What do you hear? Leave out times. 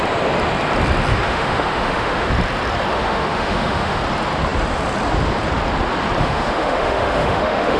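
River rapids rushing steadily past, a broad, even roar of white water, with irregular wind buffeting on the microphone.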